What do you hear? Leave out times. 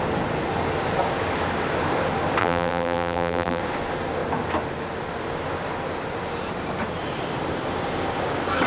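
Heavy earthmoving machinery running steadily, with excavator and dump-truck diesel engines making a continuous rumble.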